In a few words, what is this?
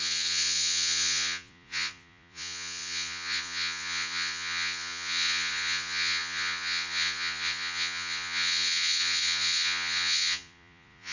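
airbrush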